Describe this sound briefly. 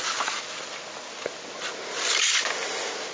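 Old paper letters rustling as they are handled and leafed through, in a few short swishes.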